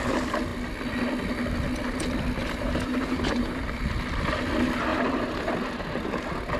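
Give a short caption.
Mountain bike riding a rough dirt trail: tyre noise and rattling knocks over the ground, with wind rushing over the microphone.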